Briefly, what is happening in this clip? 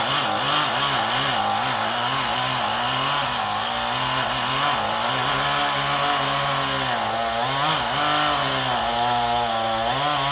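Two-stroke chainsaw running at full throttle as it cuts into a dead elm trunk, its pitch wavering up and down as the engine bogs and recovers in the cut.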